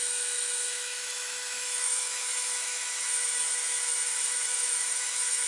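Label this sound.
rotary tool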